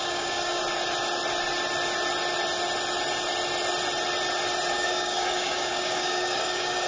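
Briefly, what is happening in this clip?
Embossing heat gun blowing hot air to melt embossing powder: a loud, steady rush of air over a steady motor hum.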